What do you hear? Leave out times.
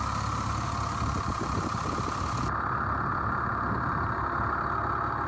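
Cummins 8.3-litre turbocharged straight-six diesel of a 1999 Pierce Saber fire truck idling steadily, heard up close with the cab tilted open. It runs nice and smooth.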